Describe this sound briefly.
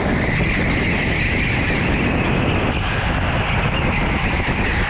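Go-kart running at speed around a track, heard from a camera mounted on the kart.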